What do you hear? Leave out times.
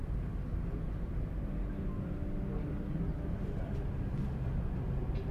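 Hyderabad Metro train running, heard from inside the carriage: a steady low rumble with a faint hum.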